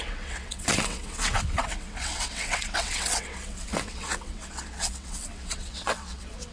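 Handling noises of a leather sneaker and its cardboard shoe box: a sharp knock about a second in, then scuffing and rustling, with a light tap near the middle and another near the end.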